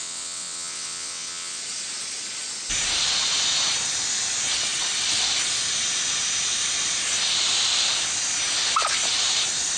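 Electric heat gun running, a steady blowing hiss that grows louder about two and a half seconds in, as it shrinks heat-shrink tubing over crimped wire joints. One brief sharp click about eight and a half seconds in.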